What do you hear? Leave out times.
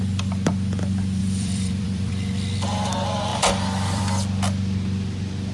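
Optimus CD-36 car CD player ejecting a disc: a button click.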